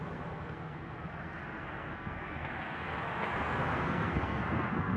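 Outdoor street ambience picked up by the camera's microphone: a steady rush with wind rumbling on the mic. It starts abruptly and swells gradually louder toward the end.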